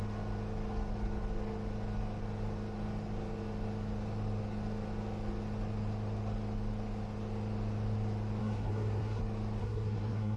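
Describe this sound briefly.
1973 VW camper van's air-cooled flat-four engine, freshly rebuilt, running steadily under way at a constant speed: an even, unbroken drone with road noise underneath.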